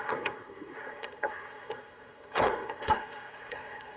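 Metal clicks and knocks of hand tools on a motorcycle's rear shock linkage screw as an 8 mm hex-bit socket is worked onto it: a few light clicks, then two sharper knocks about half a second apart a little past the middle.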